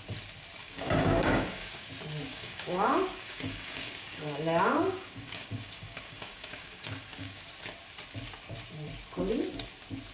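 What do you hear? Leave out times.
Diced guanciale sizzling in a frying pan as its fat renders and it browns toward crisp, stirred and scraped with a wooden spoon.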